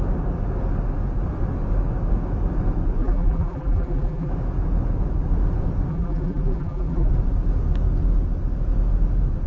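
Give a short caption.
Steady road and engine rumble of a car driving at a constant pace.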